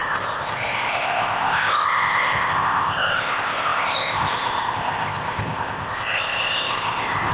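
Volleyballs being struck and bouncing, over a continuous din of many voices from players and spectators echoing in a large exhibition hall. The din swells about one and a half seconds in.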